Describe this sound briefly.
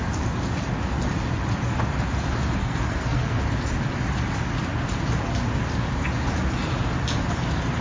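Steady trickling and splashing of circulating water in a saltwater reef aquarium, over a low hum, with faint scattered ticks.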